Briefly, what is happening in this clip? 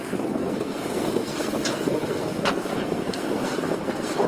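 Heavy construction vehicles running and moving along, a steady engine-and-machinery rumble.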